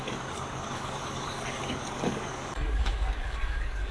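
Hyundai Universe coach engine idling with a steady low hum. About three-quarters of the way through, the hum cuts off and a louder, deep rumble takes over.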